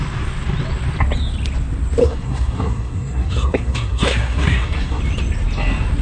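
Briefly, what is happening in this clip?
Small wood campfire crackling with scattered sharp snaps, and a steel pan knocking against its metal stand as it is set over the fire.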